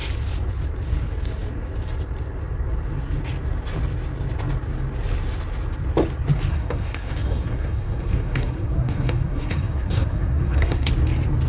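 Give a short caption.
Blocks of compacted baking soda being crushed and crumbled by hand: scattered crunches and crackles with powder pattering down.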